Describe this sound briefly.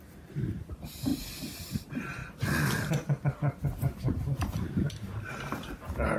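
Young Labrador retriever breathing hard in play.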